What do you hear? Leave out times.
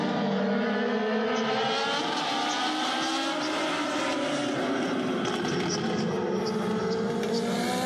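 A pack of Legends race cars running together, their Yamaha four-cylinder motorcycle engines revving high. Several engines overlap, each rising and falling in pitch as the drivers accelerate and lift.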